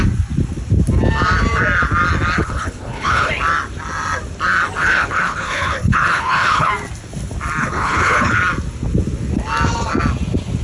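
Domestic geese honking in repeated short bursts of rapid calls, about seven bursts with brief pauses between.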